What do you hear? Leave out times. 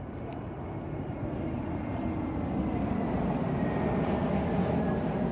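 Airplane passing overhead.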